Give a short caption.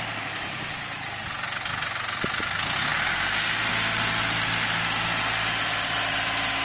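Compact tractor's engine running as the tractor drives around, its engine speed stepping up and down several times.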